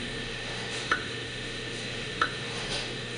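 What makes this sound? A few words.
RF meter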